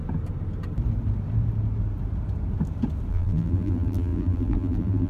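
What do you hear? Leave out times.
A car's engine and tyre rumble heard from inside the cabin while driving, steady and low, with scattered light ticks and rattles.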